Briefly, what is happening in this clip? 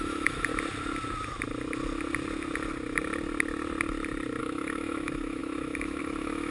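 Honda 400EX's single-cylinder four-stroke engine running as the ATV is ridden, the engine note dropping and picking up again several times as the throttle is eased and reopened.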